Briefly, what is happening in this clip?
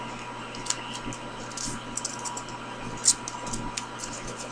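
Folded sticky-note paper rustling and crinkling in the fingers as modular origami pieces are slid together and creased: short, irregular scratches and clicks, over a faint steady hum.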